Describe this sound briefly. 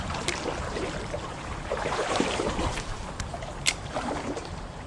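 Shallow stream water sloshing and splashing in irregular bursts around a wading angler over the steady flow of the brook.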